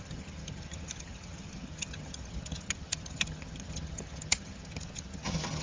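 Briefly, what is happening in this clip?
Wood fire crackling, with scattered sharp pops.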